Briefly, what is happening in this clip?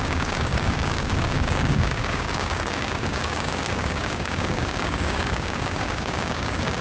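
Strong storm wind blowing hard across the microphone.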